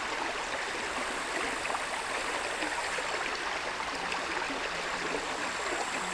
Inkūnai, Lithuania, river in the wood
Small, undisturbed, river in the wood
Utenos apskritis, Lietuva, 11 August 2022